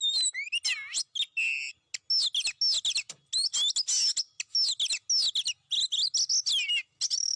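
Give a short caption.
Oriental magpie-robin (kacer) singing loudly and persistently.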